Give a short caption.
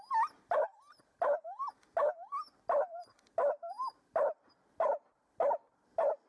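Hunting dog barking repeatedly at a den where quarry has gone to ground.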